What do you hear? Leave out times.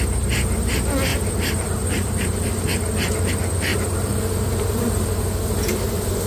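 Honeybee colony humming steadily from an open hive, with bees covering the frame top bars.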